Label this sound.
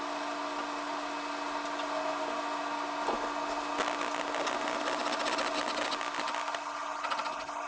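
pencil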